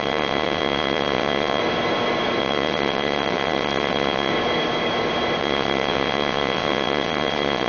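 Steady drone of idling diesel locomotive engines inside an enclosed engine house, with a constant high whine running over it.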